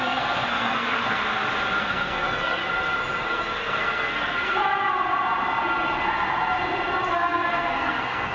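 Sapporo Tozai Line rubber-tyred subway train moving through the station: a loud electric motor whine of several steady tones over a rumble, with pitches that glide down and up from about halfway, easing slightly near the end.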